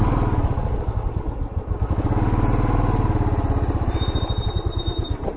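Motorcycle engine idling with a steady, even pulse, and a brief thin high-pitched tone about halfway through.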